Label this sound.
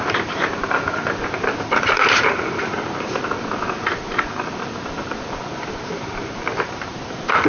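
cat toy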